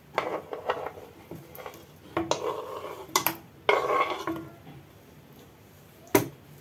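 A metal fork scrapes tomato slices across a wooden cutting board into a non-stick frying pan, in three short bouts of scraping and clatter as the slices drop in. Later comes one sharp knock of utensil against board or pan.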